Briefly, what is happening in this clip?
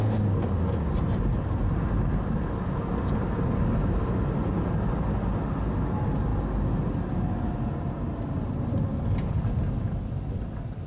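A car runs along a country lane with steady engine and tyre noise, which fades as it slows and stops at a level crossing, with a few clicks as it halts.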